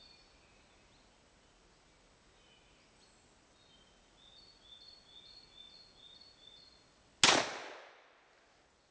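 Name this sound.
revolver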